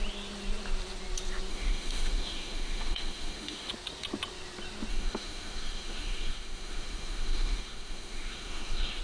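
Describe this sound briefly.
Honey bees buzzing in a steady hum around an opened nuc box, with a few sharp clicks and scrapes as a hive tool pries at the glued-in wooden frames. A steady low rumble sits underneath.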